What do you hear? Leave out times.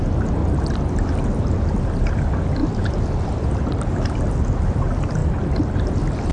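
Meltwater on a melting glacier: water trickling and running over and through the ice.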